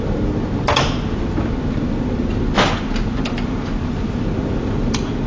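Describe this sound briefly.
Scattered sharp plastic clicks and knocks.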